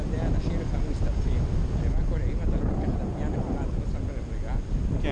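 Wind buffeting an action camera's microphone in flight under a paraglider: a loud, steady, gusting low rumble.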